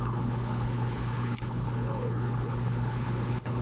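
Steady low engine hum of an idling vehicle, with two brief dropouts.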